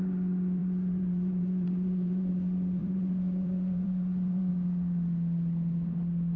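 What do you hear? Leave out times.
Jet boat's outboard motor running steadily at speed.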